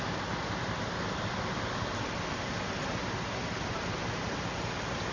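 Diesel engine of a fire department tanker truck running steadily close by, a low, even engine sound with no change in speed.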